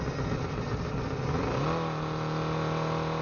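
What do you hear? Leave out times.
Honda CBR600F2 inline-four motorcycle riding at highway speed, its engine partly buried under wind buffeting on the bike-mounted camera.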